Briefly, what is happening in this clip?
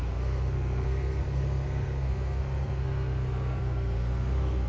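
Lada Niva 4x4's 1.7-litre four-cylinder engine driving through snow, first heard from a distance and growing louder.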